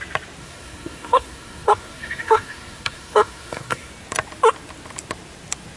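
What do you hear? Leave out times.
Wild turkeys clucking and stepping in dry leaves.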